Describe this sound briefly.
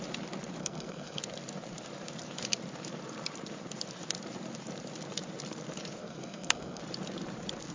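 Wood fire in a fireplace crackling, with frequent sharp pops and snaps, a few louder than the rest, over a steady low rush of the flames.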